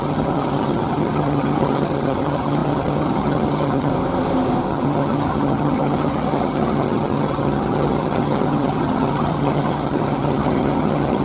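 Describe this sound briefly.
Zetor 8011 tractor's four-cylinder diesel engine running steadily under load, driving an SKPU 220 forage harvester that chops standing corn for silage.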